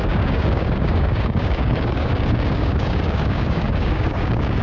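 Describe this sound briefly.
Wind buffeting the microphone over the steady running of a KTM 1290's V-twin engine on the move at moderate speed, the engine note rising and falling a few times as the rider works through the bends.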